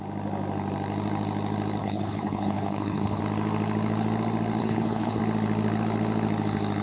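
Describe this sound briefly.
Diesel tractor engine running under load as the tractor churns through mud, its pitch rising and falling.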